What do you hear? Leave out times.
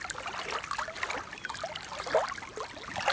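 Small lake waves lapping softly in uneven little splashes.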